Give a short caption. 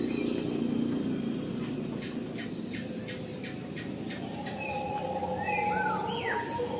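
Insects droning steadily at a high pitch, with birds whistling and chirping at intervals.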